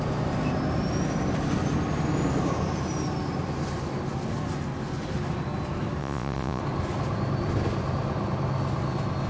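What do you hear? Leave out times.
Interior sound of a MAN A22 single-deck bus with a ZF automatic gearbox driving steadily: engine and transmission running.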